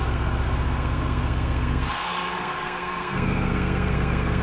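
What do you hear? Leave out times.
Inserted thread mill, almost 2 inches in diameter, cutting large four-pitch threads in 4140 steel on a CNC machining center: a steady, low-pitched machining hum with an even tooth-pass buzz.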